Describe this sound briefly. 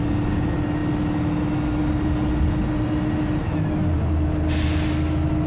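Diesel engine of a VDL SB200 Pulsar single-deck bus heard from inside the saloon, working hard under acceleration.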